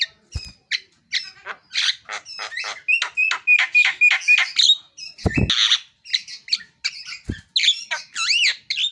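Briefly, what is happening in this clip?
Javan myna singing a long, varied run of whistles, squawks, chirps and rapid repeated notes, its mimicked 'isian' phrases. A few dull thumps come through.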